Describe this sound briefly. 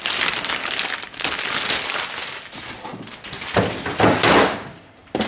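Clear plastic bag crinkling and rustling as a bagged motorcycle center stand is handled and lifted out of a cardboard box.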